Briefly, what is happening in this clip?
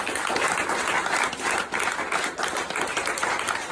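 A roomful of guests clapping together in steady applause.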